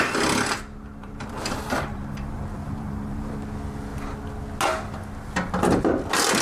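Compact cordless impact wrench hammering the bolts of a car's engine underbody shield loose, in a loud burst of about a second at the start and another near the end, with a quieter stretch and a single sharp click between.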